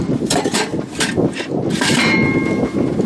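Stainless steel pot knocking and scraping against the metal box and rack of a Travel Buddy portable oven as it is set inside: a string of sharp metallic clanks, the loudest about two seconds in ringing briefly, and another ringing clank near the end.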